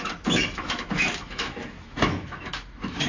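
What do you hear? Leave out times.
Ratchet tie-down strap being cranked tight over a car's wheel on a transporter deck: a run of irregular metallic clacks from the ratchet handle.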